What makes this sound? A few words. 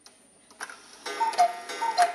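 cuckoo clock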